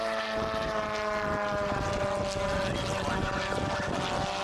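Propeller aircraft engine droning in flight, its pitch falling slowly and steadily as it passes.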